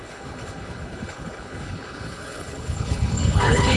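Low background hum for about three seconds, then a loud, steady road-and-engine rumble of street traffic heard from inside a moving rickshaw.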